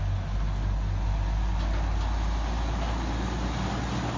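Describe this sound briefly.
Heavy diesel semi-trailer trucks driving past.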